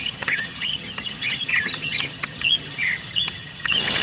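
Small birds chirping: a quick, irregular series of short, varied chirps and twitters, with a few faint ticks among them.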